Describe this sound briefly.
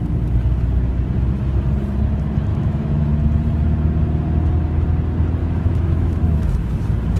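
A car driving on a multi-lane road, heard from inside the cabin: a steady low rumble of engine and tyres.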